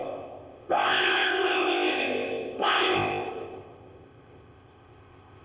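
A man's voice over a microphone calling out twice, first a long drawn-out call falling in pitch, then a short one, echoing in a large hall.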